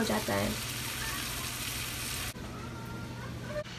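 Onion-tomato masala for a chickpea curry sizzling in a frying pan, the spices and tomato purée frying in oil. The sizzle cuts off abruptly about two and a half seconds in, leaving quieter room tone with a faint steady tone.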